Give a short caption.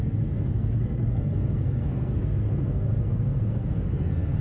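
Bristol 250 Classic motorcycle's 250cc engine running steadily at low speed in slow city traffic.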